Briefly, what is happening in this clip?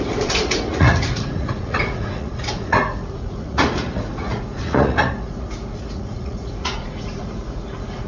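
Scattered kitchen clatter as pasta is plated: knocks and clinks of dishes and utensils against the counter and a pot.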